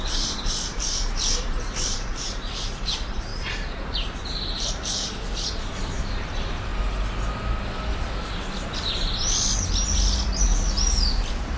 Corso Roma, Serra De Conti AN, Italia - traffic and birds
ambience of the street, cars, ape piaggio, birds, swallows.
(Binaural: Dpa4060 into Shure FP24 into Sony PCM-D100)